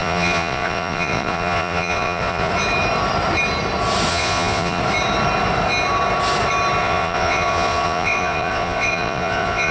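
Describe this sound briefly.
Slow-moving freight train led by Union Pacific SD70ACe diesel locomotives: a steady locomotive rumble with the wheels squealing in several thin, drawn-out tones against the rails.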